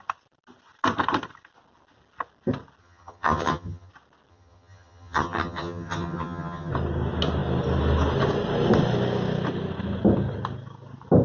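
Sharp clicks and knocks of an Intel stock CPU cooler being handled and pressed down onto the motherboard by hand, its plastic push-pin fasteners seated at the corners. In the middle a continuous rubbing handling noise lasts about six seconds, then a few more clicks.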